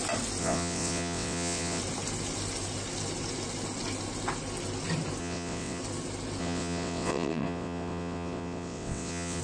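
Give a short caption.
Onions and tomatoes frying in oil in a wok, sizzling steadily, while a perforated metal spatula stirs and scrapes, clicking sharply against the pan.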